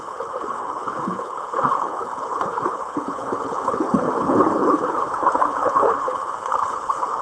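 Underwater ambience in shallow sea water: an uneven, rushing water noise with many small crackles, swelling and easing without any steady rhythm.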